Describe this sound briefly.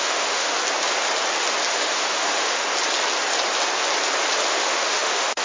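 Steady rain falling, a dense even hiss.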